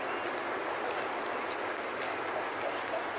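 Steady hiss of wind in grass, with small birds calling overhead: a short high chirp at the start and three quick falling chirps about one and a half seconds in. Scattered faint clicks of warthogs cropping short grass.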